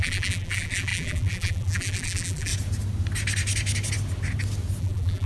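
Brush-tip marker stroking back and forth on paper, colouring in with quick short strokes, several a second, with a brief pause about two and a half seconds in. A sharp click near the end.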